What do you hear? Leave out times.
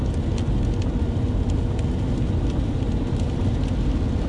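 Steady road noise inside a moving vehicle at highway speed on a wet road: a low rumble of engine and tyres with a faint steady hum.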